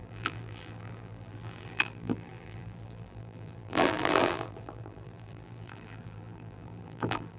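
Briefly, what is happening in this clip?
Steel shift rail being slid and worked out of an NV3500 manual transmission's aluminium case: scattered light metal clicks and knocks as it moves through the case and shift forks.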